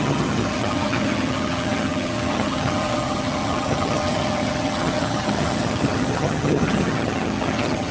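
Columbia 38 sailboat's inboard auxiliary engine running steadily at an even drone, with wind and water noise along the hull.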